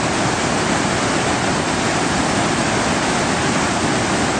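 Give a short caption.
Floodwater pouring over a low-head dam and churning in the whitewater below it: a loud, steady rush of water.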